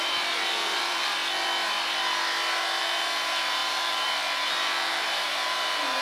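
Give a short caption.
Electric sheep-shearing handpiece running steadily as it cuts through a sheep's fleece: a constant motor hum at an even level.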